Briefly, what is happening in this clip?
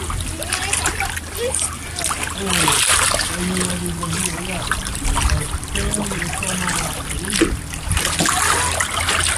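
Small waves lapping and trickling among shoreline rocks in shallow seawater, a soft steady wash with scattered little splashes.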